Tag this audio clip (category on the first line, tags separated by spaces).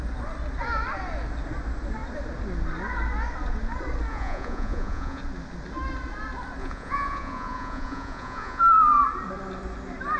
Soundscapes > Nature
nature raspberry-pi